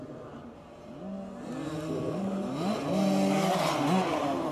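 Two-stroke 50cc youth motocross bike engines revving, the pitch rising and falling with the throttle; it gets louder and peaks about three to four seconds in as a bike passes close.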